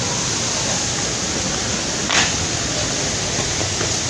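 Steady low background hiss of a dark, quiet room, broken once a little over two seconds in by a single short, sharp knock.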